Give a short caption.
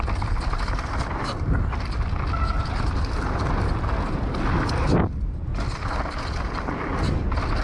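Mountain bike ridden fast down a dirt jump trail, recorded on the bike-mounted camera: a steady rush of tyre roar, chassis rattle and wind buffeting on the microphone.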